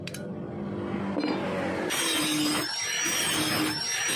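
Angle grinder grinding the edge of a steel motorcycle brake disc, its high motor whine wavering a little as the wheel bites. It comes in about one and a half seconds in and is loud from about two seconds on, easing off briefly twice.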